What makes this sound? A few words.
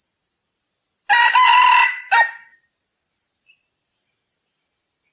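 junglefowl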